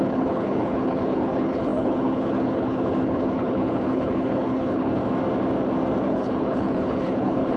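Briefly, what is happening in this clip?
A loud, steady drone of several held tones sounding together, unchanging throughout.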